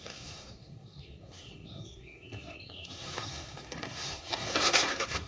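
Sheet of thick cardstock rubbing and rustling under the hands as a glued flap is pressed down and the sheet is then lifted and handled, faint at first and loudest about four to five seconds in.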